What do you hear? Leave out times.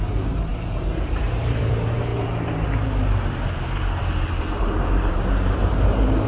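Road traffic at a street intersection, dominated by the low engine drone of heavy vehicles that include a city bus, with the engine pitch rising and falling as they pull away.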